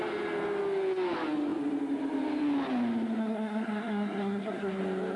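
Racing motorcycle engines running at high revs, the engine note dropping in steps about a second in and again about three seconds in.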